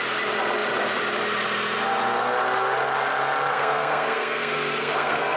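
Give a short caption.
Mercedes-Benz GLC with a pop-and-bang ECU tune, its engine revved repeatedly from the exhaust while stationary, rising and falling in pitch, with bursts of crackle between the revs.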